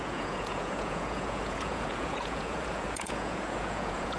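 Steady rush of a shallow rocky stream flowing around a man wading in it. A quick double click cuts in about three seconds in.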